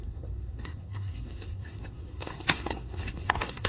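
Paper banknotes rustling and a translucent cash envelope crinkling as bills are slid into it, with a cluster of crisp crackles in the second half.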